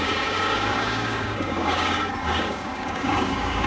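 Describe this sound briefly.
Vintage tank's engine running as it drives up onto a sedan and crushes it.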